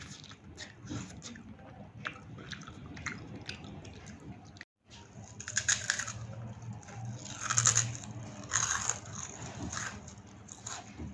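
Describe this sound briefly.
Close-miked eating sounds of chow mein noodles and crackers: sharp crunching bites and wet chewing.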